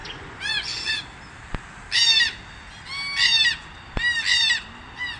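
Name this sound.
cockatoo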